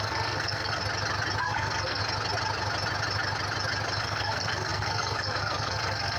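An engine running steadily with a low, even note.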